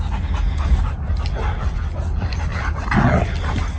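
A husky and a young Rottweiler playing: scuffling and dog noises, with one short dog vocalization that falls in pitch about three seconds in.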